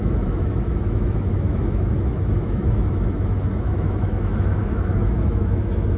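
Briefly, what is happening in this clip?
Fire engine cab at cruising speed: the steady low rumble of its diesel engine mixed with road and wind noise.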